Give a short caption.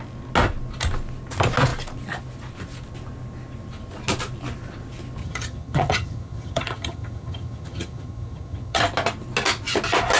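Clicks and knocks of craft tools being handled: small metal cutting dies clicking as they are picked off a plastic cutting plate, and a die-cut machine being moved off the desk. The knocks are scattered.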